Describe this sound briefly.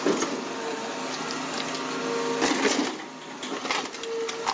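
Scrap-yard material handler working an orange-peel grapple into a car: a steady machine whine that starts and stops several times, with a few sharp crunches and creaks of sheet metal.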